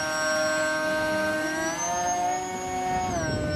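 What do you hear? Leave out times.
Electric motor and propeller of a small foam RC biplane whining at a steady pitch.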